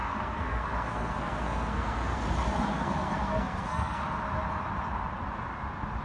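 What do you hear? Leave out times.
Blackpool Balloon double-deck heritage tram pulling away along the tramway.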